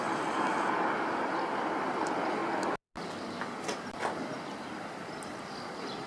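Distant city traffic noise, a steady hum. It breaks off for a moment about three seconds in and comes back a little quieter, with two faint clicks soon after.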